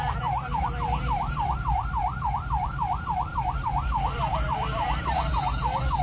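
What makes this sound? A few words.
ambulance siren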